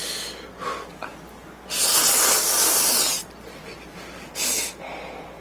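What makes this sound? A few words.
noodle slurping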